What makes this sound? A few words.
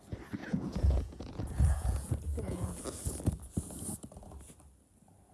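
rustling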